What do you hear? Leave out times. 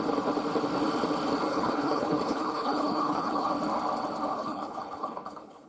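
Milling machine spindle running a 10 mm end mill across the tops of two brass blocks, a half-millimetre facing pass.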